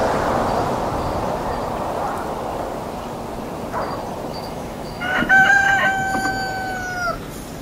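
A rooster crowing once, about four and a half seconds in: a few short broken notes, then one long held note that drops slightly as it ends.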